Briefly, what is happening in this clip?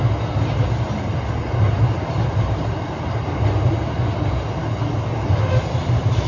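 Freight train of covered hopper wagons rolling across a rail bridge: a steady heavy rumble of wheels on rails.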